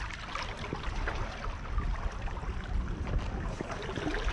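Sea water sloshing and lapping against a stone breakwater: a steady wash dotted with many small crackles, over a low rumble.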